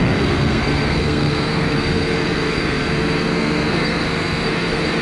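Syma X5C quadcopter's motors and propellers whining steadily in flight, heard close up through the drone's own onboard camera microphone: a constant high whine and a lower hum over a loud rushing hiss.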